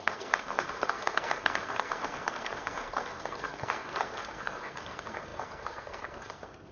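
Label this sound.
applause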